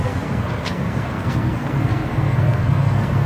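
A steady low engine hum, a little louder about two seconds in, with faint voices.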